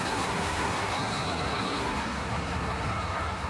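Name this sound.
train engine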